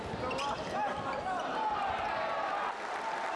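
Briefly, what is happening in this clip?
Crowd in a large indoor handball arena: a steady noise of many voices.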